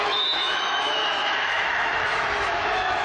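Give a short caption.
Busy indoor arena crowd at a wrestling bout: many overlapping voices and shouts, steady throughout.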